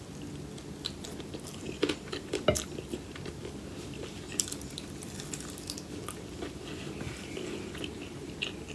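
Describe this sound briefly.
A person chewing chicken wings and eating the meat off the bone, with lip smacks and scattered sharp mouth clicks.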